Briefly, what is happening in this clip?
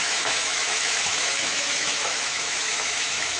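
Rohu fish steaks sizzling in hot oil as they shallow-fry in a kadhai, with light scrapes and taps of a steel spatula against the pan as the pieces are turned over.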